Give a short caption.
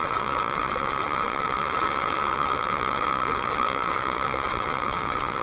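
Steady rush of fast river water running over small rapids.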